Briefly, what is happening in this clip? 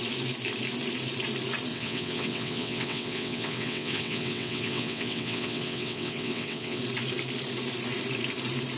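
Whole fish frying in hot oil in a pan: a steady sizzle with scattered small crackles and spits, over a steady low hum.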